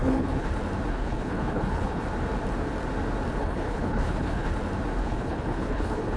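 A car driving on a wet road, heard from inside: a steady low rumble of engine and tyre noise.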